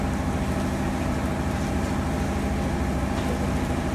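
Stopped electric train's onboard equipment humming steadily, with a low rumble and a few steady tones.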